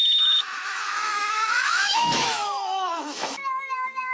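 A short high pulsing beep, then a high wavering cry that rises and falls with a sharp hit about two seconds in. Then a cat's long, drawn-out meow, slowly falling in pitch, like a drawn-out 'no'.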